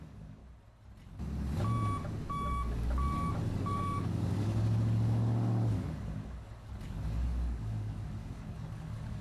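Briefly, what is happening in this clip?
Toy vehicle engine sounds running with no speech.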